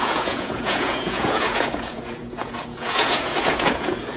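A travel bag being handled and turned over: uneven rustling and scraping with small knocks and clicks, louder in two stretches around the middle.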